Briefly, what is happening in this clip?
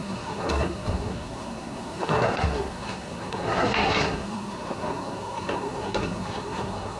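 Knocks, scrapes and clatter of metal chimney pipe being handled and fitted on a corrugated metal roof.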